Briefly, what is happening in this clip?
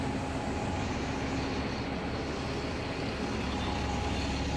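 City bus engine running with road and cabin noise.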